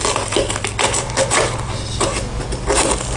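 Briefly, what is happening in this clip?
Small coring knife cutting around the stem of a yellow bell pepper: a quick, irregular run of crackling clicks as the blade works through the pepper's flesh.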